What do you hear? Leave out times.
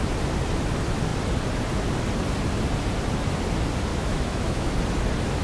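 Brown noise: a steady, unchanging rush of noise weighted toward the low pitches, deep rather than hissy.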